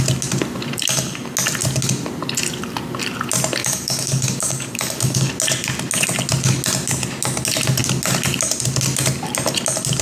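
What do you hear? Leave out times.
Fast, irregular typing on a slim low-profile computer keyboard, with long acrylic fingernails clicking on the keys.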